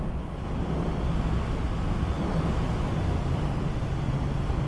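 Triumph Thruxton R's parallel-twin engine running steadily at cruising speed, with wind rushing over the microphone.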